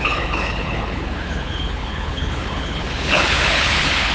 Charleroi, België - Scrap Metal Grapple
Crane grabbing scrap metal off of boat, into the factory hall